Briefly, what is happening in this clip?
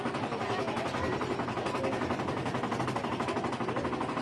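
Mine-train roller coaster climbing a chain lift hill: a rapid, even clatter from the lift chain and anti-rollback ratchet under the train.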